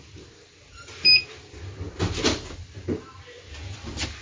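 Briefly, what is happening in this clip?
Key beeps from a CNY portable embroidery machine's control panel as a design file is picked from its file list.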